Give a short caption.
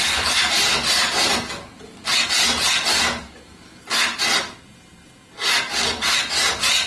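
A steel card scraper's long edge rubbed rapidly back and forth along a bastard file clamped in a bench vise.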